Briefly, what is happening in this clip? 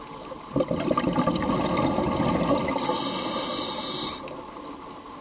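A scuba diver breathing through a regulator underwater.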